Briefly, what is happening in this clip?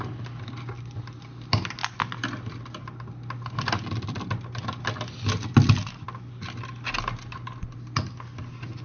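Irregular small clicks and taps of hand tools on wire: lineman's pliers and a screwdriver working a bare copper ground wire onto a receptacle's screw.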